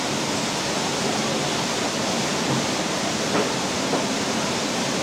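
Steady rush of falling water, a constant even hiss without any rhythm.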